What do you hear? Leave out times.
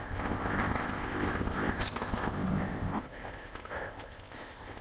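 Mountain bike riding fast down a dirt trail: steady tyre noise over gravel and rocks, with frequent knocks and rattles from the bike.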